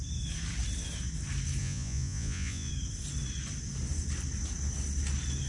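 Crickets trilling steadily, with short high chirps repeating about once a second and a low rumble underneath.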